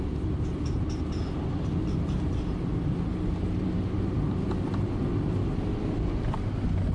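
Steady engine and road rumble inside the cabin of a 2007 Honda Fit with its 1.5-litre four-cylinder pulling uphill under load in a manual gear. The engine is misfiring on cylinder 2 under this load, a fault traced to a failing ignition coil.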